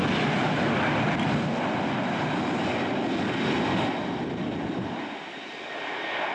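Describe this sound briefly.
Jet engines of a Boeing 737 airliner running, a loud steady rush.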